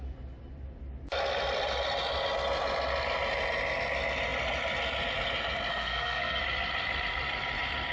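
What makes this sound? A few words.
model locomotive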